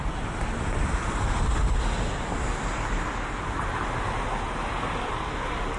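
City street noise: a steady wash of traffic with wind buffeting the microphone, and a low rumble that swells about two seconds in.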